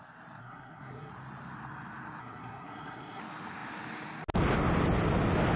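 A faint low hum grows slowly louder. About four seconds in, it gives way abruptly to loud, steady rushing wind and motorcycle noise on a riding camera.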